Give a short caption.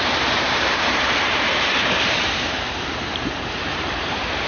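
Small waves washing onto a sandy beach.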